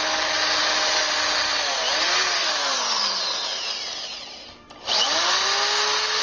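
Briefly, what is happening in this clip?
Small handheld rotary tool spinning a rolled sandpaper cone on a mandrel against a motorcycle wheel, a steady high motor whine.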